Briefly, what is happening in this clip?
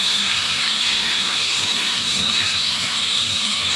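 Electric angle grinder running steadily with a high whine, its abrasive disc grinding body filler and paint off the steel of a car's inner wheel arch and chassis rail, throwing sparks.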